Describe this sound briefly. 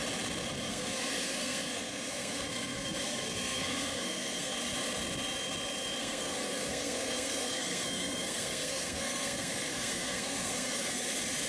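Boeing 777 freighter's GE90 turbofan engines running at taxi power.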